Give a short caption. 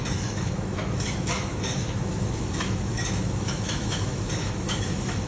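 Cooking utensils clicking and tapping on a hibachi griddle in quick, irregular strokes, over a steady low background hum.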